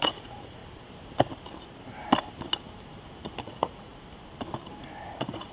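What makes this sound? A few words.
pick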